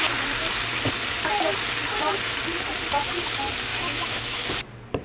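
Mandu frying in sweet-and-sour sauce in a nonstick pan: a steady sizzle, loudest for the first fraction of a second, while tongs turn the dumplings with small clicks. The sizzle cuts off abruptly about five seconds in.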